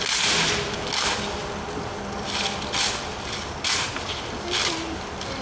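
Rifles of a Marine silent drill platoon, M1 Garands, slapped and snapped through drill movements in unison: five sharp claps with a short echo after each, most about a second apart, and a few softer ones between.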